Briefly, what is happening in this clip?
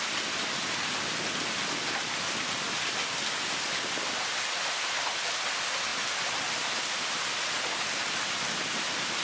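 Heavy hail and rain pelting down steadily on the ground, plants and roof, a dense unbroken hiss.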